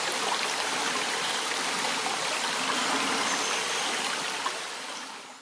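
A small stream running over stones, a steady rush of water that fades out near the end.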